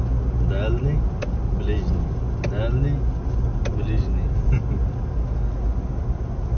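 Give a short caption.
Car driving along a road, heard from inside the cabin.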